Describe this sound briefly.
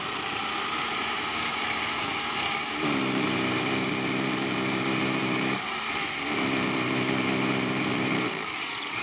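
Handheld electric angle grinder running continuously with a high whine.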